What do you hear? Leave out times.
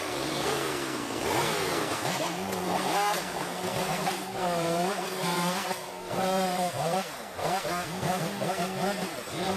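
Stihl MS231 two-stroke chainsaw limbing felled pine trunks. The engine revs up and drops back again and again as branches are cut off, with short stretches at a steadier lower speed in between.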